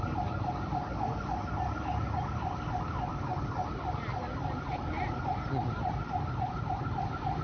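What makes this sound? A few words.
siren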